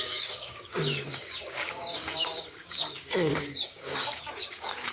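Chickens clucking, with a run of short, high, falling chirps throughout and a couple of louder calls that sweep down in pitch, about half a second in and again past the middle.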